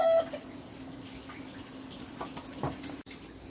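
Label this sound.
rooster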